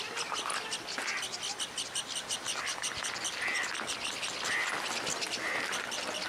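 Outdoor animal calls: a fast, evenly pulsed high-pitched chirring, with a few short chirps over it about four to six seconds in.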